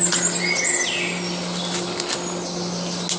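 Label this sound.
match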